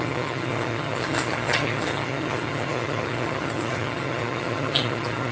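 Two-month-old maned wolf cub suckling milk from a feeding bottle: soft wet squishing and smacking, with a few sharper clicks, over a steady low hum.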